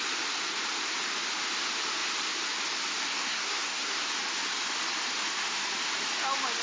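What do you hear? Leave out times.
Waterfall: a steady, loud rush of water pouring over a rock ledge into a pool.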